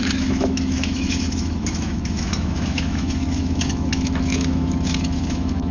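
A flurry of irregular, sharp metallic clicks and jingling over a steady low hum.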